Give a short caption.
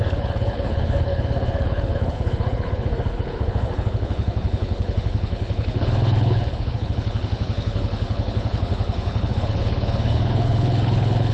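Motorcycle engine running at low speed, its pitch rising and falling with the throttle.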